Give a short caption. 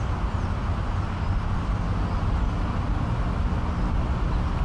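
Wind buffeting the microphone, a steady low rumble.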